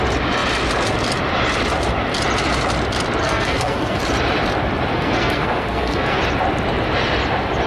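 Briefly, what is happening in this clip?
HG/S class superheated 2-8-0 steam locomotive working a freight train.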